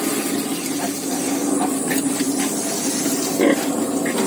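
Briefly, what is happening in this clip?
Pigs grunting low and steadily as newborn piglets suckle at a sow. Three short, louder grunts or squeaks break through.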